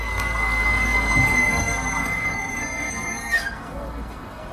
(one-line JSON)
{"title": "R. 5 de Outubro, Buarcos, Portugal - Amolador at Figueira da Foz", "date": "2022-07-25 16:31:00", "description": "Amolador at Figueira da Foz, Portugal. A man riding a specially adapted bicycle to sharpen knives stops to sharpen a knife in front of a restaurant.\nLocals recognise the calling sound of the flute and gather around the \"Amolador\" (knife grinder)", "latitude": "40.16", "longitude": "-8.88", "altitude": "17", "timezone": "Europe/Lisbon"}